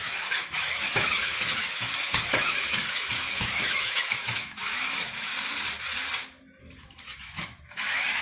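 Small electric drive motors and plastic gearboxes of a toy RC rock crawler whirring as it drives and climbs against a wall. The whirr drops away for about a second near the end, then starts again.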